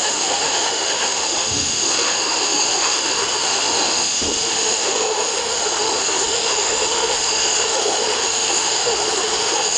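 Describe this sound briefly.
Sandblaster running: a loud, steady hiss of compressed air and abrasive from the blast nozzle.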